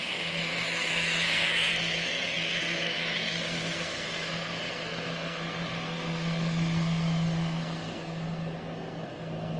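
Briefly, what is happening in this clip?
Airbus A340-300's four CFM56 turbofan engines at taxi power.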